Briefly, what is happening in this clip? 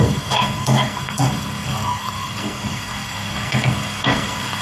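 Garlic scapes and onion stir-frying in a frying pan.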